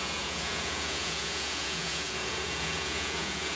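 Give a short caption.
Handheld corded hair dryer running steadily at one speed while hair is blow-dried, a continuous even rush of air with a low hum beneath it.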